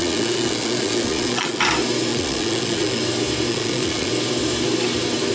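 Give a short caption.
Steady electric motor hum, with a few light clicks and rustles as gingham fabric is folded over and pinned by hand.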